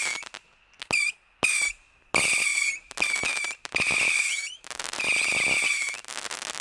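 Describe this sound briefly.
Whistling fireworks (Heuler) going off in a fast series.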